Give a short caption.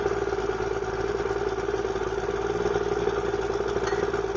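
1973 Chrysler 70 hp three-cylinder two-stroke outboard motor running.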